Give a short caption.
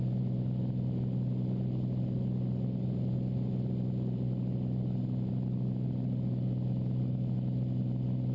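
Cessna 206's six-cylinder piston engine and propeller running steadily in flight, heard as a loud, even drone from inside the cockpit.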